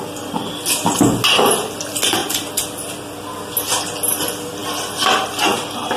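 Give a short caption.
Metal spoon scraping and clinking against an aluminium pot as chicken is stirred into fried masala. It starts as scattered clinks.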